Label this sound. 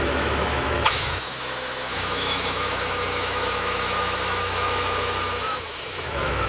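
sawmill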